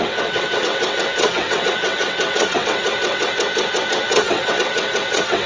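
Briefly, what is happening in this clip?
Sharp XE-A107 cash register's built-in receipt printer running continuously, feeding out a long printed strip line by line with a steady mechanical whir and regular ticking.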